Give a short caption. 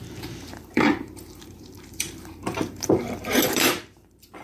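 Metal chopsticks clicking and scraping against a dish at irregular intervals, with a child chewing food between the clicks.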